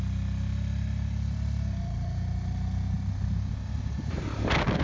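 Motorcycle engine running steadily while riding, with a brief slight rise in pitch midway. A louder rush of noise swells in near the end.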